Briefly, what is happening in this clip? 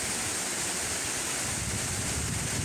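Steady rushing hiss of waterfalls pouring over granite ledges into a rock pool.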